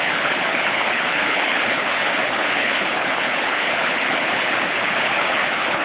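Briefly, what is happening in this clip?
Steady rush of the Meoto-daki waterfall: water pouring down rock and splashing into its plunge pool.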